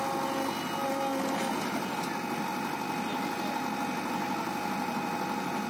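JCB 3DX backhoe loader's diesel engine running steadily while the machine holds itself up on its stabilizer legs and front bucket. Its note shifts slightly about one and a half seconds in.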